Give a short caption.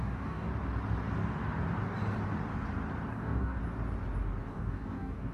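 Standing tram's steady low rumble while another tram draws up close alongside, its motors whining down in pitch as it brakes to a stop.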